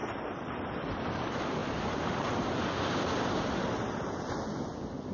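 Ocean surf: one wave swelling to its loudest about halfway through, then washing back.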